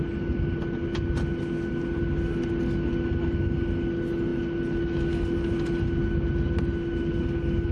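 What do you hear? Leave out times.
Boeing 737-800's CFM56-7B jet engines running at high thrust during the takeoff roll, heard from inside the cabin over the wing. It is a loud, steady engine tone over a constant low rumble.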